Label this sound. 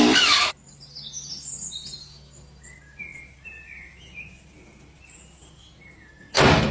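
steam cleaner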